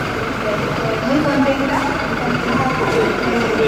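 Indistinct voices talking quietly in the background of a large room, over a steady low background noise.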